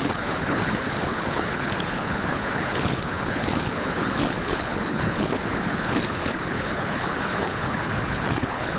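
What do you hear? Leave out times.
Steady rush of air on a small FPV flying wing's onboard camera microphone.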